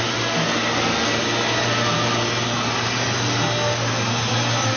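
Hose-fed orbital sander running steadily on an RV's fibreglass front cap: a constant whirr with a hiss of air.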